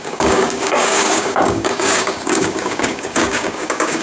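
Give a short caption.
Cardboard box and its packaging being handled: irregular knocks, scrapes and rustling as the box is slid across a wooden desk and the cooler is worked out of it.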